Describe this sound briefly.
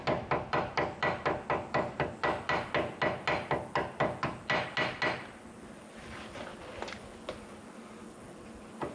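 Ball-peen hammer tapping gasket paper against the edge of a tractor thermostat housing held in a bench vise, punching out the bolt holes of a hand-made gasket.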